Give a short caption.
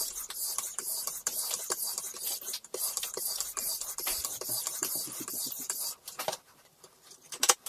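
A 5000-grit sharpening stone in the jig's holder is stroked rapidly back and forth along a kitchen knife's edge, making a high, hissing scrape. It comes in two long spells, with a pause and a couple of clicks between them.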